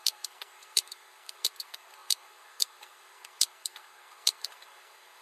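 Computer keyboard keys and mouse buttons clicking: single sharp clicks at an uneven pace, about two a second.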